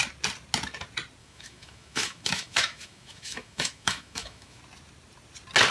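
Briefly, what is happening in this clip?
A deck of oracle cards being shuffled and handled by hand: irregular sharp clicks and flicks of card stock, scattered unevenly.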